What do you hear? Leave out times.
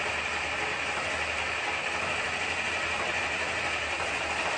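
Leyland National bus's diesel engine on a cold start.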